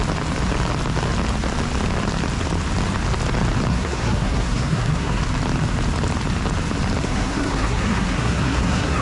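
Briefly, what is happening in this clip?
Heavy rain pouring onto paving, grass and standing water: a loud, steady hiss of rain.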